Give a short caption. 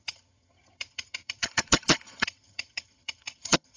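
Airsoft rifle firing single sharp shots.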